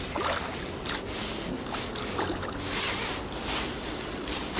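A hooked fish splashing and thrashing at the surface of the water as it is played toward the landing net, with irregular splashes.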